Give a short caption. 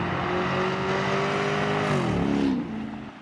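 Two Hemi V8 Chrysler 300 sedans racing at full throttle, their engine note rising steadily in pitch as they approach.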